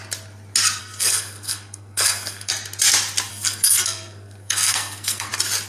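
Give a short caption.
Metal serving tongs clicking and clinking, with short scrapes against a ceramic platter, in a run of quick irregular clicks, some with a brief ring. A steady low electrical hum sits underneath.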